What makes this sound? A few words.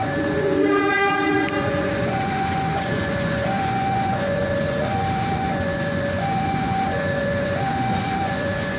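level crossing alarm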